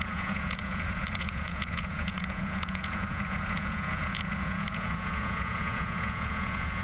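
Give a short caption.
Ski-Doo MX Z 500SS snowmobile's two-stroke twin engine running hard along a trail.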